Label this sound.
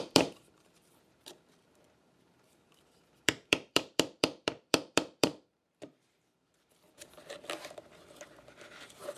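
leather holster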